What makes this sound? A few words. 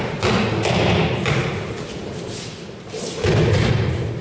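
breakfall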